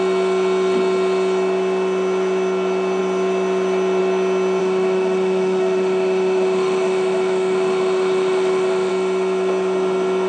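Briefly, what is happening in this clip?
A workshop machine's electric motor runs steadily with a constant hum.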